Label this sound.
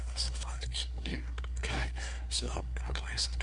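computer mouse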